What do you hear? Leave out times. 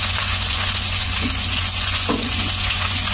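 Cluster beans, onion and tomato sizzling in hot oil in a kadai while a spatula stirs them.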